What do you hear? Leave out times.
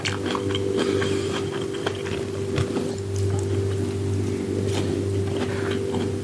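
A person chewing a mouthful of lettuce salad: faint crunching with many small clicks, over a steady low hum.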